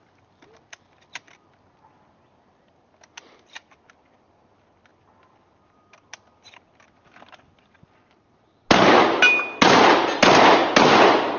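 Pump-action shotgun reloaded by hand, faint clicks of shells and the action over several seconds, then four loud shotgun blasts in quick succession, well under a second apart, starting about eight and a half seconds in.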